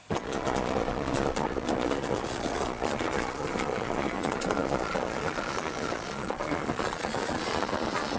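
USATC S160 2-8-0 steam locomotive moving slowly past at close range: a dense, steady rush of noise with frequent clanks and knocks from the wheels and motion. It starts suddenly about a third of a second in.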